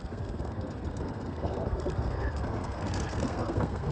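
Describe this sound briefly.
Wind rumbling on the microphone over the running of a small motorbike engine, with a muffled voice.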